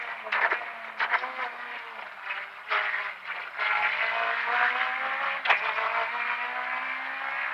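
Rally car engine heard from inside the cockpit: its note drops as the car slows for a tight right-hand bend, rises as it pulls out, then holds fairly steady. A few sharp cracks sound along the way.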